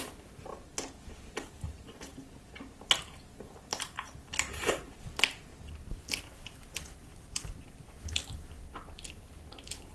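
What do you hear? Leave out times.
Close-miked chewing of a mouthful of croissant with whipped cream and coconut spread.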